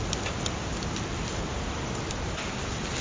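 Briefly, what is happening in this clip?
Wood fire crackling in a small titanium wood-burning stove, with irregular sharp pops and ticks over a quiet steady background.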